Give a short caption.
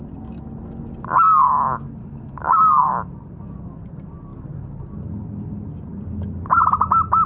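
Zebra dove (perkutut) cooing.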